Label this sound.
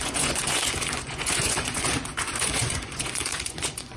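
plastic bag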